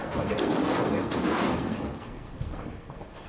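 Scuffling and light rattling as a chinchilla is caught and lifted out of a wire-mesh cage, dying away over the last second or so.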